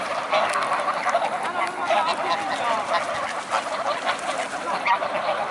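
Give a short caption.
A flock of greylag geese honking continuously, many calls overlapping at once.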